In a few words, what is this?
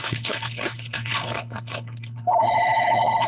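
telephone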